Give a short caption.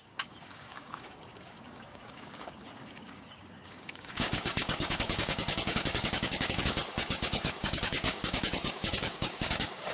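Hand-cranked Gatling-style rig of several Kalashnikov-pattern rifles firing: a few single shots first.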